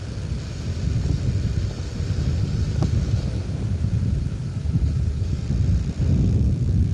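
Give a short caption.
Old Honda CB150R single-cylinder motorcycle being ridden, its engine mixed with heavy wind buffeting on the microphone into a low, uneven rumble that swells and dips.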